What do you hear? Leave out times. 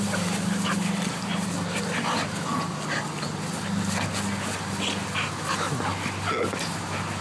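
Two pit bulls play-fighting, giving short, scattered vocal sounds as they wrestle.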